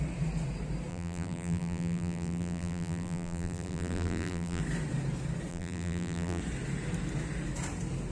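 A steady low hum, with faint rustles of satin fabric being handled as it is hand-sewn.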